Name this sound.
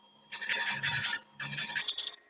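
angle grinder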